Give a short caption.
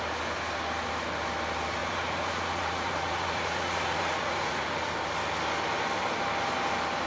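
Kubota MG73 tractor's diesel engine running steadily under load as it works a dry grass field with a rear implement, getting gradually louder as it draws near.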